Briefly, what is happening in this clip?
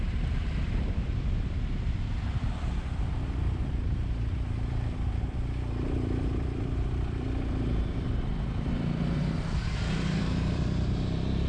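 Motorcycle engine running steadily under way, a continuous low drone with steady road and wind noise.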